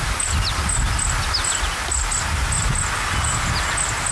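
Insects chirping outdoors: a high chirp repeated two or three times a second, with a few short falling chirps in between, over a low rumble of wind on the microphone.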